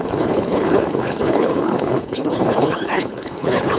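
Crowd of many people talking over one another, the voices blurred into a hubbub with no clear words, over a steady dense rumbling noise.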